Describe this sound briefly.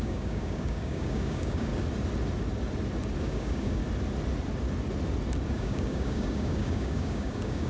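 Steady wind buffeting the microphone over the running noise of a vehicle travelling along a road.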